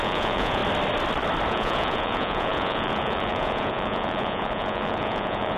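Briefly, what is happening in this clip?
Electric motor and propeller of a Reptile S800 flying wing running steadily in flight, heard from its onboard camera over a loud rush of air.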